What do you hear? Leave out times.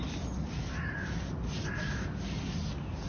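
Bristle paintbrush stroking wet paint across a wooden table top, a soft repeated brushing rub.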